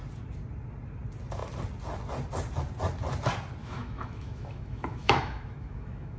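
Knife slicing through a smoked rack of St. Louis-style pork ribs on a plastic cutting board: a run of short cutting strokes, then a single sharp knock about four and a half seconds in as the knife is set down on the board.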